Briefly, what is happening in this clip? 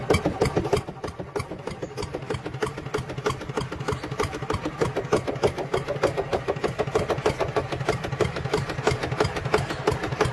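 Small electric drive motor and gears of an RC toy tractor running under load, a fast, even rattle of clicks like a tiny engine, as it drags a disc plow through hard soil.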